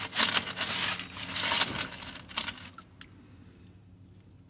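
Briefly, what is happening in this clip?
Hands raking through wet ore gravel on a mesh sifting screen, the stones scraping and clattering in short bursts.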